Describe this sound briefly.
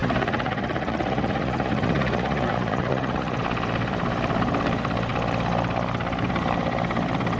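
Mil Mi-14 naval helicopter running at close range, its main rotor and twin turboshaft engines giving a steady deep beating drone with a faint high whine over it.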